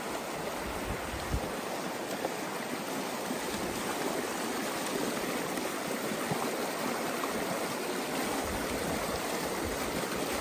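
Shallow, rocky stream rushing and splashing over stones close by, a steady, loud riffle.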